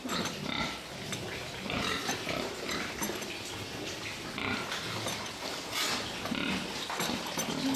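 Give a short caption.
Fattening pigs in a pen grunting, many short, irregular grunts one after another, mixed with sharp clicks.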